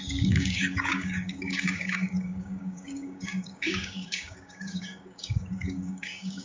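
Light knocks and scrapes of dry wooden sticks being handled and laid onto a plastic toy dump truck, over a steady low hum.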